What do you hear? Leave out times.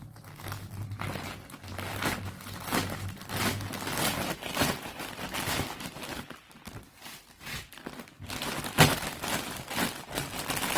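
Plastic courier mailer bags crinkling and rustling as they are handled, turned over and lifted.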